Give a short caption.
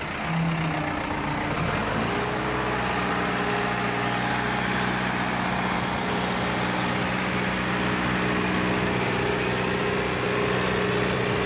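Carelift Zoom Boom 10056 telehandler's turbo diesel engine running steadily, its pitch rising and falling a few times as it revs while the boom is worked.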